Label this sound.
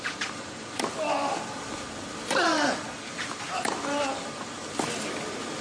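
tennis rally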